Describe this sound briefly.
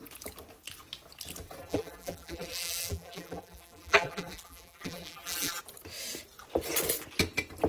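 Eating by hand: wet squelching and dripping as fingers mix finger-millet dhido into broth in a metal plate, with scattered small clicks of mouth and chewing sounds.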